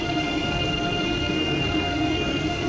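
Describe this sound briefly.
Deutsche Bahn ICE electric high-speed train rolling slowly through a station, with a steady electrical whine over the rumble of the train.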